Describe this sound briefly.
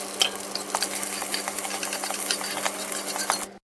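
A spatula scraping and tapping against a frying pan as freshly fried rice is scooped out into a glass bowl, with light sizzling from the hot rice and a steady low hum underneath.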